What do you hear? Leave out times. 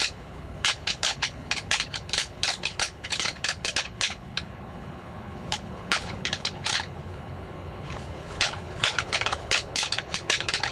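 Deer antlers being rattled together to call in a buck.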